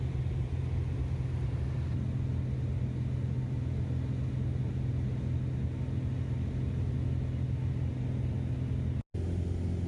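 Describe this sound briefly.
Single-engine Cessna's piston engine and propeller droning steadily in cruise, heard from inside the cabin.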